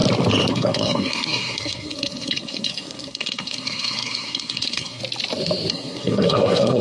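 Underwater sound of a scuba diver's breathing, with exhaled bubbles gurgling out loudest near the end, over a steady crackle of tiny clicks.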